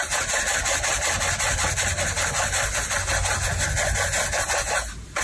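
Small bristle paintbrush scrubbing back and forth over charcoal on paper to blend and soften the shading, about five quick strokes a second, faint. The strokes pause briefly about five seconds in.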